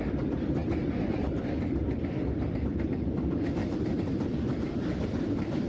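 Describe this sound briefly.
Loaded covered freight wagons rolling past at close range: a steady, loud rumble of steel wheels on rail with fast clickety-clack over the rail joints.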